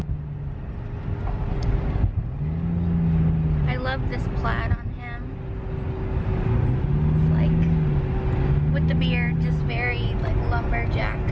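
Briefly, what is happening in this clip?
Inside a moving car's cabin: steady engine and road rumble, with a low hum that rises and falls in pitch several times and indistinct voices over it.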